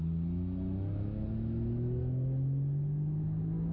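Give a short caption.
Daihatsu Mira Turbo's 660 cc turbocharged three-cylinder engine heard from inside the cabin as the car accelerates.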